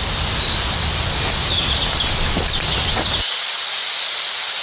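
Woodland ambience with a few faint bird chirps and two light clicks. About three and a half seconds in, the low background rumble cuts off suddenly, leaving a faint steady hiss.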